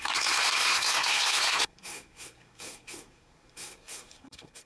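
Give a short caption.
Aerosol spray paint can hissing.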